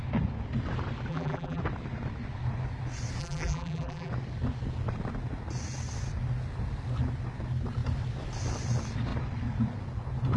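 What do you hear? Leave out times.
Strong wind buffeting the microphone on a fishing boat at sea, over a steady low rumble.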